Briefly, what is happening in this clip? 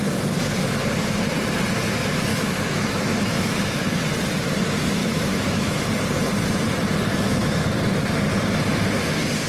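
Eurocopter BK 117 rescue helicopter running on the ground with its rotors turning: the steady whine of its twin turbine engines over the rotor noise.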